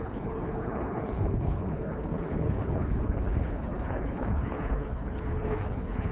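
An airplane flying over: a steady engine drone with a low rumble, and a faint tone that slowly falls in pitch as it passes.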